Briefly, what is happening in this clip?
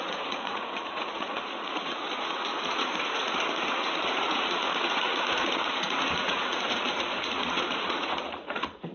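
LGB G-scale model train running on its track, heard close up: a steady whirring motor and gear drive with the rattling clatter of the wheels on the rails.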